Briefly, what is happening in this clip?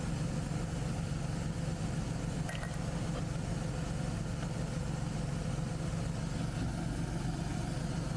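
An engine running steadily.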